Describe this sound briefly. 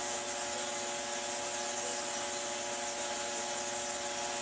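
Steady electrical buzzing hum of an ultrasonic cleaning tank running, several fixed tones under a constant high hiss.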